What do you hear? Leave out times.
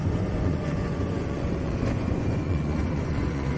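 2018 Honda Africa Twin's 998 cc parallel-twin engine running as the motorcycle rides along, under steady wind and road noise.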